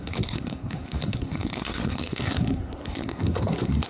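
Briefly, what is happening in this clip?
Small plastic toy pieces handled close to the microphone: irregular rustling and clicks.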